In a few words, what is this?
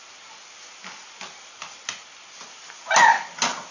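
toddler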